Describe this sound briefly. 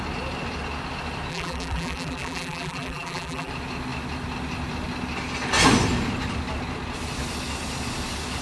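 Diesel locomotive engine idling with a steady low hum.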